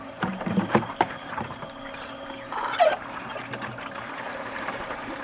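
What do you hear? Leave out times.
Garden hose on city water pressure filling a plastic watering can.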